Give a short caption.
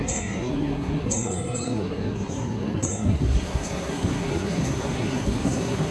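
Birds chirping outdoors among garden trees.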